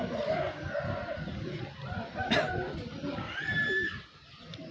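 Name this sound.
rooster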